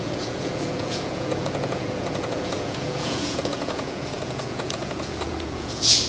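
Steady room hum, like a fan running, with faint rustles and ticks and a short hiss about six seconds in.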